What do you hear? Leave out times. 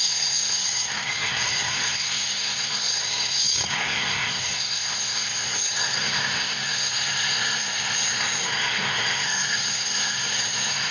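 Wood lathe running steadily while a hand-held turning chisel cuts into the spinning wooden blank.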